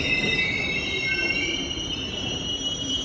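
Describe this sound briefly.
New York City Subway R62 train pulling into the station, a steady rumble under several high-pitched squeals as it slows.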